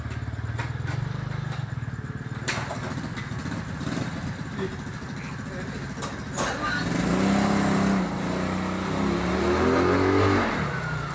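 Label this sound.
vehicle engine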